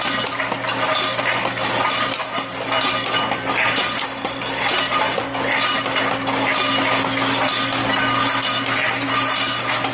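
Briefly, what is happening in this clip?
Metal can lids clinking and clattering in automated feeding and conveyor machinery, dense irregular metallic ticks over a steady motor hum.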